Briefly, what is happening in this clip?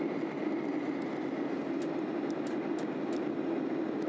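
Steady cabin noise inside a Boeing 737-800 in flight: a constant rumble of airflow and its CFM56 jet engines.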